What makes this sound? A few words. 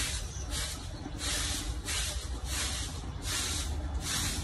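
broom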